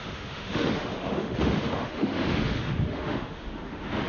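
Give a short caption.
Wind buffeting the microphone while riding downhill, with the snowboard hissing and scraping over the snow in swelling surges as it turns.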